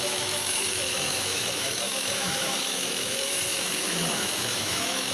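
Electric sheep-shearing handpiece running steadily, its comb and cutter clipping through a sheep's fleece.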